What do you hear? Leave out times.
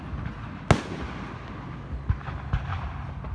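Aerial firework shells bursting.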